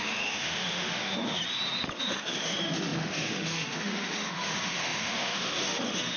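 Electric R/C monster trucks racing on a concrete floor: a high motor whine that rises and falls in pitch as they speed up and slow down, with a couple of sharp knocks about one to two seconds in.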